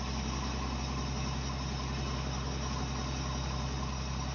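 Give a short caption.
A tracked combine harvester's diesel engine starting.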